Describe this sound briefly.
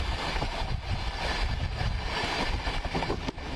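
Steel train wheel rolling on the rail at speed, heard from right beside the wheel: a loud, continuous rumble with irregular clacks.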